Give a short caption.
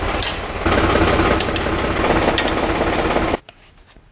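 Tractor diesel engine running.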